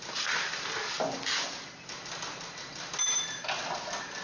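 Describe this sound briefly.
Irregular metallic clicks and clinks of a spanner working on a radiator mounting bolt and nut at the bottom of a Massey Ferguson 135 tractor's radiator, with a few louder knocks among them.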